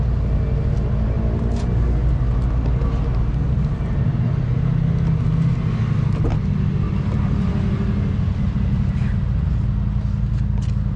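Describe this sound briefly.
Steady low rumble of an idling car engine.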